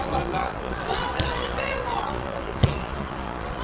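Live football-pitch sound: players' shouts and calls, with a single sharp thud of the ball being kicked nearly three seconds in and a softer thud about one and a half seconds in.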